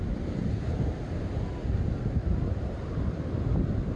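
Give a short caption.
Ocean surf breaking and washing up on the beach.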